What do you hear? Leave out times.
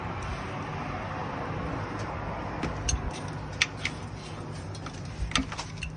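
Scattered sharp metallic clinks and taps.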